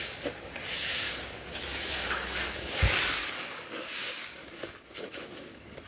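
Cloth rustling and rubbing in a series of short strokes as hands turn over and handle a fabric-wrapped kullah (turban cap), with one soft bump midway; the rustling dies away near the end.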